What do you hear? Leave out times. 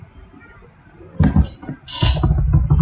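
A few computer keyboard clicks over quiet room tone as code is being edited.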